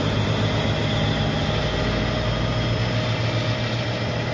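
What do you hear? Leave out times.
Class 774 diesel-electric locomotive running as it hauls a loaded coal freight train away: a steady low engine drone with a faint whine above it, gradually fading.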